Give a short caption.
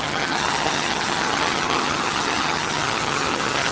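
Steady rushing of muddy stream water flowing through a channel it is eroding in a sand bank.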